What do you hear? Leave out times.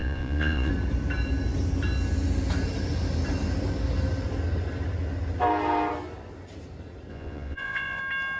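Locomotive horns played in rhythmic runs of short and long blasts, a train-horn "horn show", over the steady low rumble of a train.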